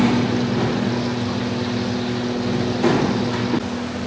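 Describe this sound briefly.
Steady machine hum of a commercial kitchen, with a few short metal scrapes and clinks as a metal skimmer digs rice out of a large pot and tips it onto a plate.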